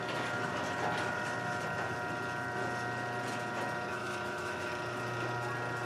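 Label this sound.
garage door opener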